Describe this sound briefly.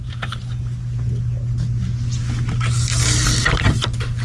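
A boat's motor humming steadily at a low pitch.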